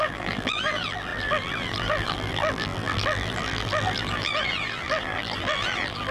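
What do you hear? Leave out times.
A dense spring chorus of many frogs calling over one another without a break, short quacking or honking notes repeated from all sides, with birds singing through it.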